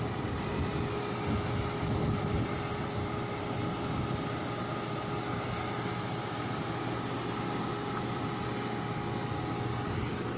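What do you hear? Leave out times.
Steady drone of heavy machinery with a few constant whining tones, from the floating crane working alongside the ship.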